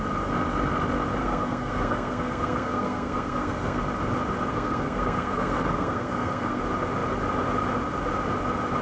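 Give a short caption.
Motorcycle engine running at a steady speed.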